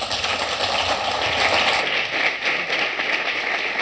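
Audience applauding, starting abruptly and easing off a little after about two seconds.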